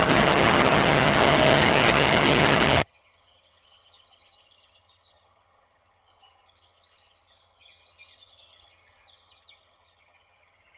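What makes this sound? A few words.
street ambience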